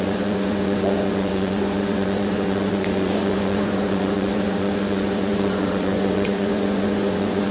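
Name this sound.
electrical hum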